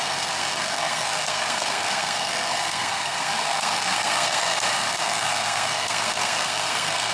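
Steady faint hiss with scattered faint clicks.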